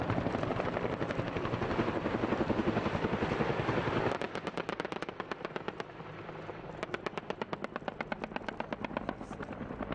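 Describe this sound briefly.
Military helicopters flying low past, with a steady chop of rotor blades and engine noise.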